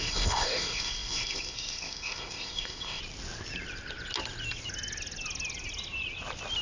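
Casting with a Shimano Curado baitcasting reel on a Lew's rod: a swish of the rod a little under half a second in, faint high whirring of the spool as line pays out, and one sharp click from the reel about four seconds in. Birds chirp in the background.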